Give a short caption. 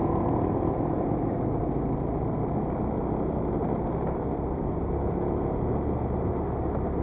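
Motor scooter's small engine running under way, with a steady rush of wind and road noise.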